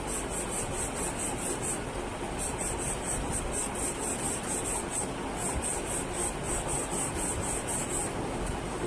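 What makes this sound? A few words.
pencil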